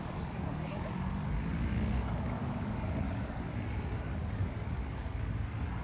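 Idling vehicle engine: a steady low rumble.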